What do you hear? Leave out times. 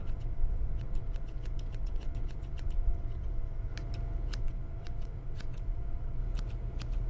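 Scissors snipping close to the microphone in quick, irregular runs of crisp snips, as in a haircut trim.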